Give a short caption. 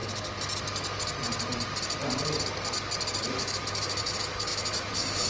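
Flying laser marker engraving text onto a moving PVC pipe: a dense crackling hiss over a steady machine hum.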